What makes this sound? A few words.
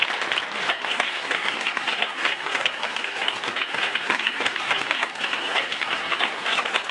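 applause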